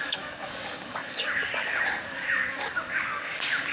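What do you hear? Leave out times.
Birds chirping in rapid runs of short falling notes, coming in several bursts, with three sharp cracks standing out above them.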